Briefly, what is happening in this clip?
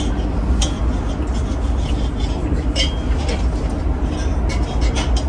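Knife and fork cutting through a thick steak, clinking and scraping against the plate in scattered sharp ticks.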